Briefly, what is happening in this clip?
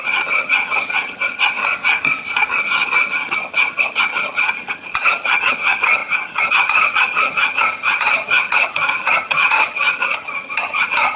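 A metal spoon stirring rapidly in a small enamel pot, clinking against its sides in a fast, continuous run while the pot rings with a steady tone.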